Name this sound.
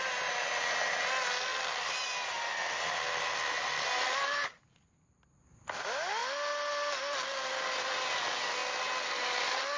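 chainsaw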